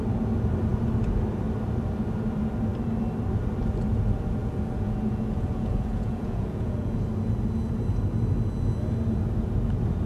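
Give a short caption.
Steady city traffic and engine rumble heard from a car in slow traffic.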